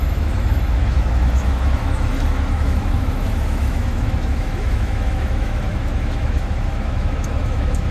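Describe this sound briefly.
City street traffic.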